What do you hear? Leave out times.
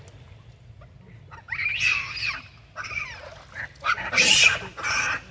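Long-tailed macaques screeching.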